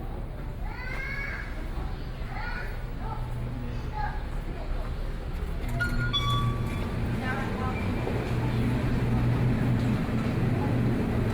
Walking on the street, Traffic Sound, Various shops, Convenience Store
Yancheng District, Kaohsiung City, Taiwan, 13 May 2014